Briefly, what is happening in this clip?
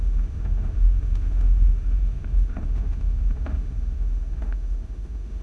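Off-road vehicle driving slowly along a rough, muddy dirt trail. A steady low rumble from the engine and drivetrain is heard muffled through a hood-mounted camera's waterproof housing.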